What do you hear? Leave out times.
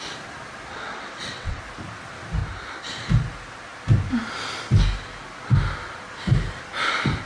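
A person breathing hard and gasping close to a phone's microphone.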